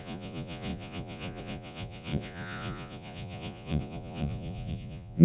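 Scraping off a glitter scratch-off circle on a paper savings-challenge sheet with a thin pointed tool, in quick, even rubbing strokes.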